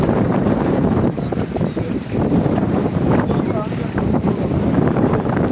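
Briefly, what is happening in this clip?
Wind buffeting the microphone: a continuous low rumble that swells and drops with the gusts.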